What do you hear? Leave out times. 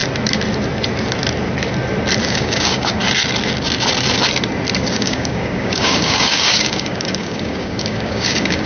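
Plastic ice-cream wrappers crinkling in several short bursts as packs are picked up and handled, over a steady low background hum.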